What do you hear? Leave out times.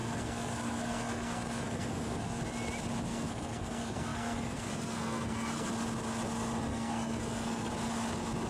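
Towing motorboat's engine running steadily under way, a constant hum, over the noise of rushing wake water and wind.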